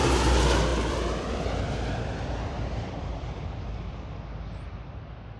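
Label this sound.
propeller aircraft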